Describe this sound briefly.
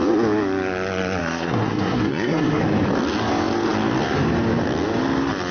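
KTM dirt bike engine racing on an arenacross track, its pitch rising and falling over and over with throttle and gear changes, with other riders' motocross bikes running close by.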